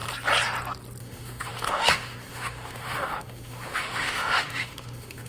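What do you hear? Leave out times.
A metal spoon stirring a thick, wet chicken-and-rice casserole mixture with crunchy French-fried onions in a large mixing bowl.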